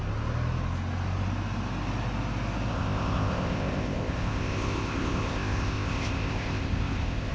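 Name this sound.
vehicle engine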